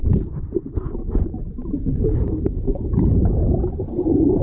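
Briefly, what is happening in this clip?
Underwater noise picked up by a submerged camera: a steady low rumble of water moving around the housing.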